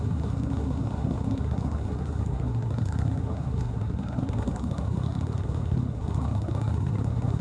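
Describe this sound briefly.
Harley-Davidson touring motorcycle's V-twin engine running steadily at low revs during slow-speed riding, its pitch shifting a little now and then as the throttle is worked.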